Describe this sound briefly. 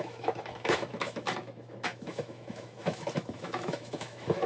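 Cardboard packaging being handled: a large shipping box's flaps and inner lid opened, with scattered knocks, taps and rustling of cardboard and foam.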